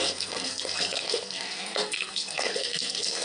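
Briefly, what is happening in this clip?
Water running from a tap into a sink while a man splashes handfuls of it onto his face, rinsing off soap lather; steady running water broken by irregular splashes.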